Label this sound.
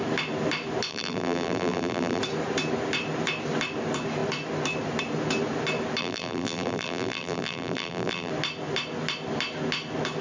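hammer on anvil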